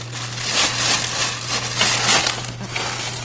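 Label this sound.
plastic bag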